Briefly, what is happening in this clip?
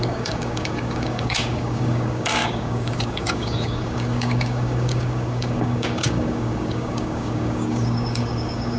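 Circa-1971 Plastic Meccano parts clicking and knocking as they are handled and fitted together.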